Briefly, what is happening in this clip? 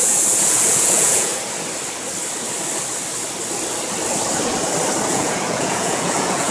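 River water rushing steadily over a shallow rocky stretch.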